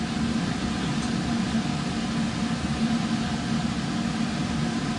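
Laboratory ventilation, most likely a fume hood's exhaust, running: a steady airy hum with a constant low tone under it.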